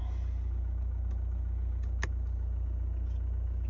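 GWM Cannon's turbo-diesel engine idling steadily, heard from inside the cab as a low, even rumble. One sharp click about two seconds in.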